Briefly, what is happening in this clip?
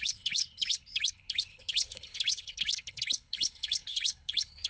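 Bar-winged prinia (ciblek) singing.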